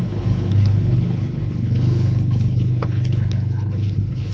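Diesel truck engine idling steadily, with a few light clicks from handling the loose wiring.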